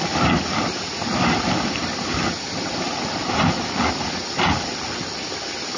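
Blue plastic tarpaulin rustling and crinkling in a handful of short bursts as it is pulled and smoothed over a rack of drying corn cobs. The sharpest rustle comes about four and a half seconds in.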